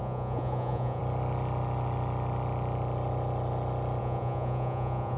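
2008 Toyota Avalon's HVAC blower motor running with a steady humming, droning noise. A hum like this is taken as a sign of a mouse or debris inside the blower.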